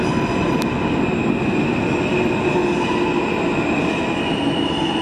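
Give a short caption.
R160 subway train pulling into the station and running along the platform, a steady rumble with a high steady squeal that steps up and down in pitch a few times.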